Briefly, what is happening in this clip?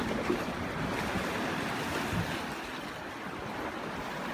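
Sea surf washing against shoreline rocks, a steady rushing wash of water, with some wind on the microphone.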